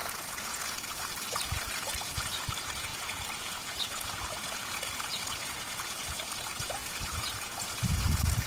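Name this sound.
stream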